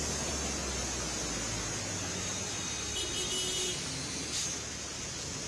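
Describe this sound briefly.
Road traffic on flooded roads in heavy rain: a steady wet hiss over engine rumble, with vehicle horns honking repeatedly.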